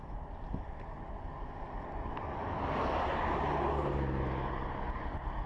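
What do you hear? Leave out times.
Steady wind rumble on a chest-mounted action camera's microphone while cycling along a paved road.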